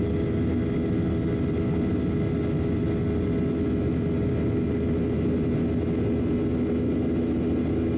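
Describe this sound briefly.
Steady drone of a Boeing 737-900's CFM56-7B turbofan engines and the rush of air, heard inside the cabin from a window seat over the wing. Several even hum tones sit over a low roar.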